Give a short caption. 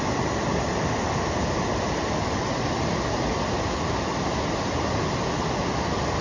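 Waterfall and white-water rapids rushing steadily, an even, unbroken hiss of falling and churning water.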